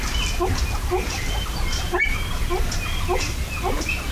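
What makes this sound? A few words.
fowl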